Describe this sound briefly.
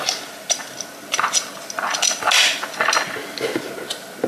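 Small plastic clicks and scrapes as a GoPro Hero 11 Black battery is handled and pushed into the camera's battery compartment.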